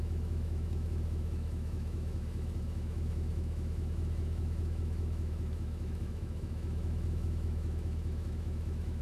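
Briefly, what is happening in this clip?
A 2016 Ram 1500's 5.7 Hemi V8 idling steadily through an aftermarket dual exhaust with small replacement mufflers, a low, even V8 rumble as it warms up.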